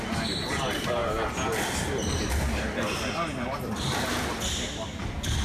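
Squash ball bouncing on a hardwood court floor with a few dull thuds, the loudest about two and a half seconds in, under indistinct talk.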